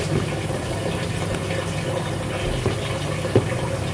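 Steady background hiss and low hum, with a short scratchy rustle at the very start and two faint clicks near the end.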